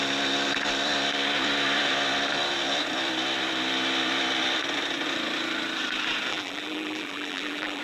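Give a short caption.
Off-road motorcycle engine running under way, its pitch stepping with gear changes and throttle, over wind rush on the microphone.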